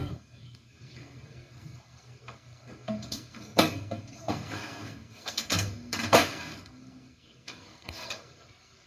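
A clatter, then a string of sharp knocks and clicks a few seconds later, from handling the turbo broiler's glass bowl and lid.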